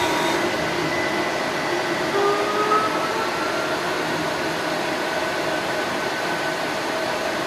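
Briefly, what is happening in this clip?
Interior running noise of a low-floor electric streetcar.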